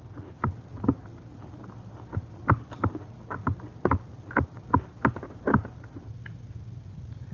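Metal spoon clicking and scraping against a clear plastic food container while eating: about a dozen irregular clicks in the first six seconds, then quieter.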